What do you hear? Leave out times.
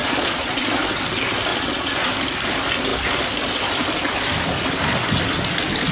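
Steady splashing and trickling of water in a canvas catfish tank as the fish feed at the surface.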